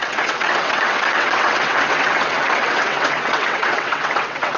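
Audience clapping, breaking out suddenly and starting to die down near the end.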